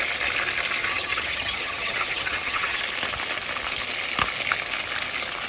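Whitefish pieces frying in hot oil in a pot, a steady sizzle. A wooden spatula stirs them, with a few sharp knocks against the pot, the clearest about four and a half seconds in.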